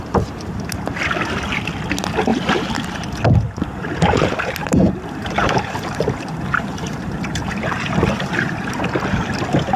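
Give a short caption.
Water sloshing and slapping against a clear plastic kayak hull, with irregular knocks and splashes.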